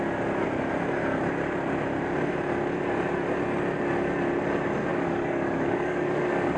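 ATV engine running steadily at cruising speed, a constant drone that holds its pitch.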